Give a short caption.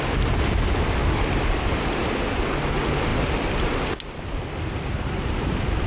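Shallow river rapids rushing steadily around the wading angler's legs, with uneven low rumbling underneath.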